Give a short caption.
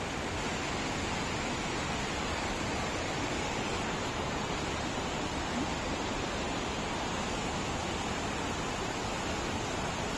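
Rushing river rapids: fast whitewater pouring over rocks in a steady, even rush of water noise.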